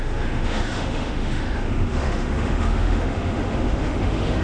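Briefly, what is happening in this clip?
Bus engine running and the bus rolling down a rough, narrow road, heard from inside the cab: a steady low rumble with constant rattling and knocking from the body and fittings.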